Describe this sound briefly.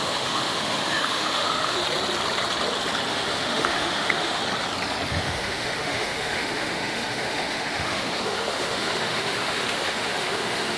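Steady trickling and splashing of water running into a small backyard pond from a pump outlet, frothing the surface.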